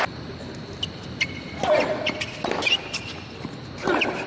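Tennis ball bounced on a hard court a couple of times, then struck by the racket on a serve about four seconds in, over a hushed stadium crowd. Loud crowd noise cuts off abruptly just after the start.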